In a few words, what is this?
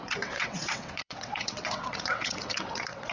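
clicks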